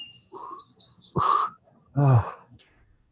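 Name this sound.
breathing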